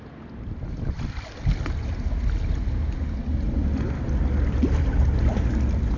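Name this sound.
wind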